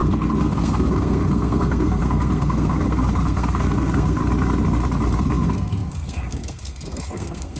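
Chevrolet Corvette LS V8 running at idle through its exhaust, a loud low rumble. It falls off noticeably about five and a half seconds in.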